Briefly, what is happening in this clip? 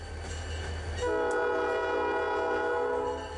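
A freight train of autorack cars rolling past, a steady rush of wheel and rail noise.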